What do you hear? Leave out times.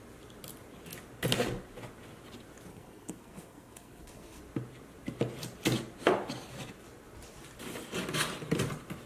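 Cardboard figure box handled on a wooden table: scattered knocks and rubs as it is turned and lifted, growing into busier sliding and scraping.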